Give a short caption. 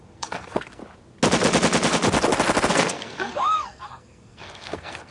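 Two bursts of automatic weapon fire, each a rapid, even run of shots.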